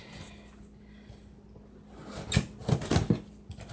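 A package being handled: a few sharp knocks, clicks and rustles of the box and packaging about two and a half to three and a half seconds in, over a faint steady low hum.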